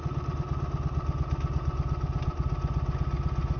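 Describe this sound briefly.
Vintage BMW flat-twin motorcycle engine idling steadily at a standstill.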